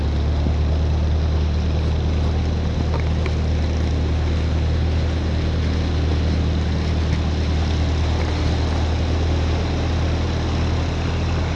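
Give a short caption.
A vehicle engine running with a steady low hum, over a noisy rush of water from vehicles ploughing through floodwater on the road.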